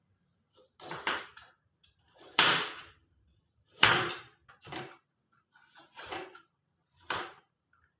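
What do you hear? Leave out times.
A kitchen knife slicing small onions on a plastic cutting board.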